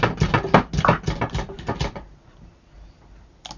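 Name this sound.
tapping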